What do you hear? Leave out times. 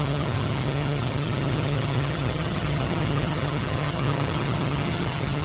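Steady motorcycle engine, road and wind rumble while riding through slow traffic, with other vehicles running close by.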